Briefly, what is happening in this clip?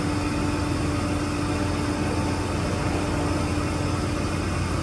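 Steady drone of heavy engines on a car ferry's vehicle deck: a dense, unchanging rumble with a constant hum running through it.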